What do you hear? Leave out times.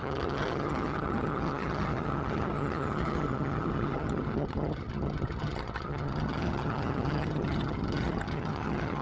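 Steady road and wind noise from a bicycle riding along a tarmac highway.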